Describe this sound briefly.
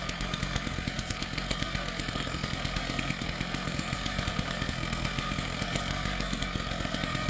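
Husqvarna K760 power cutter's two-stroke engine running steadily.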